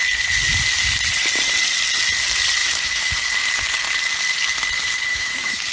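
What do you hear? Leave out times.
Fish frying in oil in a pan over a wood fire: a steady sizzle, with a thin steady high tone alongside.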